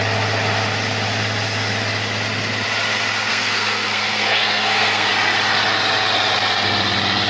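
Old logging truck loaded with logs, its engine running at low, steady revs as it crawls along. The engine note shifts a little about two and a half seconds in and again late on.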